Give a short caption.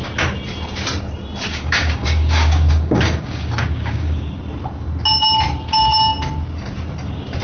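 Metal parts of a round knob door lock clicking and knocking against the wooden door as the lock body is worked into its hole by hand.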